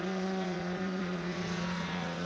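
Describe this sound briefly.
Engine and propeller of a 41%-scale radio-controlled Extra 330SC aerobatic model aircraft running steadily in flight, with its note shifting somewhat in pitch as it manoeuvres.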